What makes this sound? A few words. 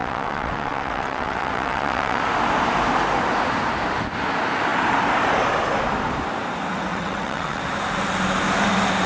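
siren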